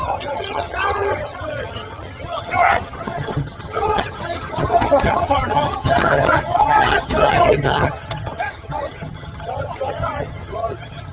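Rugby players calling and shouting to one another across the pitch, the words indistinct, with a few sharp knocks partway through.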